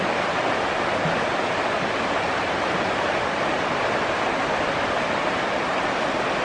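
Shallow river water rushing steadily over rocks, an even unbroken rush.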